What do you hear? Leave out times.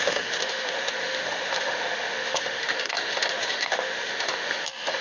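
Scattered small clicks and taps of plumbing fittings and tools being handled, over a steady hum.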